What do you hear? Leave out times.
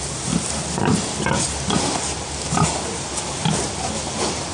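Pigs grunting.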